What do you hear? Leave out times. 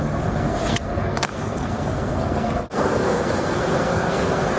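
Skateboard wheels rolling over a smooth court surface, with a few sharp clacks of the board popping and landing. The rolling drops out briefly several times.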